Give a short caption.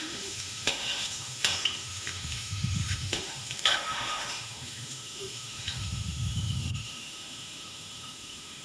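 Chopped garlic sizzling in hot oil in a wok, with many sharp clicks and scrapes from a metal slotted spatula stirring it against the pan.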